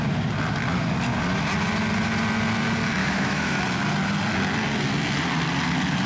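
A full pack of motocross bikes revving hard off the start line and accelerating away together, many engines running at once in a loud, dense blare.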